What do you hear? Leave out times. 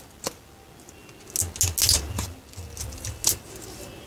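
Clicks, scrapes and rattles of an old Ni-Cd drill battery pack being taken apart by hand, its cylindrical cells and nickel connecting strips knocking and being worked loose. The sounds come in short bursts.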